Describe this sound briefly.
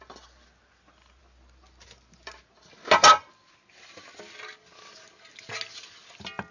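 An aluminium cooking pot and its lid clanking on a wooden table.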